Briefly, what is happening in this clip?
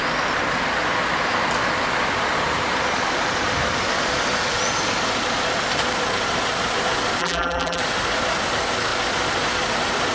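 Steady road-traffic noise from vehicles idling and running at a closed level crossing, with a few faint steady tones and no clear rhythm.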